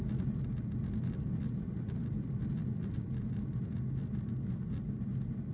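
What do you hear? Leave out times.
Cabin noise of a Southwest Boeing 737 on its takeoff roll: the jet engines at takeoff power with a steady, loud low rumble from the wheels on the runway.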